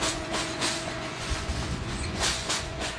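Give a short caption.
Loaded coal hopper cars rolling past on a curve, their steel wheels clacking sharply and often over rail joints above a steady rumble. A faint humming tone comes and goes.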